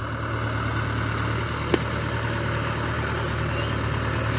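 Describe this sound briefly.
A motor vehicle's engine running, growing louder to a peak and fading again as it passes.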